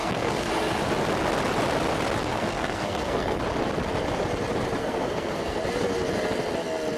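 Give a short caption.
Suzuki trail motorbike's engine running on the road, largely covered by a steady rush of wind over the microphone.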